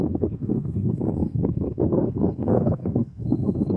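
Loud, irregular rumbling and crackling noise on the microphone, rough and uneven throughout.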